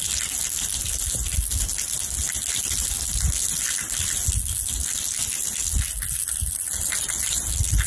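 Water from a garden hose running and splashing onto the floor of an empty concrete swimming pool at the start of filling, a steady hiss, with irregular low rumbling underneath.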